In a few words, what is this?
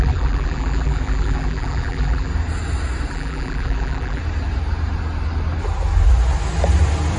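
diesel train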